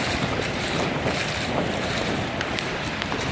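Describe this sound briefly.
Shallow river current flowing and splashing, with wind buffeting the microphone.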